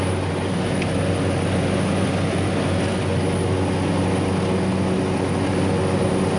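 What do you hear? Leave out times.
Single-engine propeller aircraft's engine and propeller droning steadily in flight, heard from inside the cockpit: a constant low hum with a few steady higher tones over cabin noise, no change in power.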